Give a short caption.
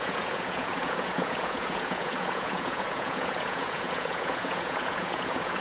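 Steady rushing of a woodland stream, with faint high chirps now and then.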